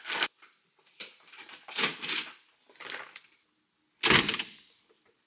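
Bags being picked up and handled, with a few short rustling bursts, then a door shutting with a thud about four seconds in.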